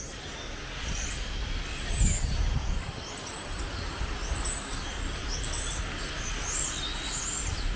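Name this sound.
wind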